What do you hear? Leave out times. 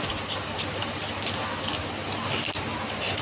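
Shiny plastic gift ribbon crinkling and rustling as fingers fold and weave the strips, with scattered small clicks and ticks at irregular moments, over a faint steady low hum.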